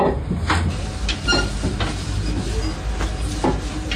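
Bakery clatter: scattered knocks and handling thuds, one with a short metallic ring, over a low steady rumble.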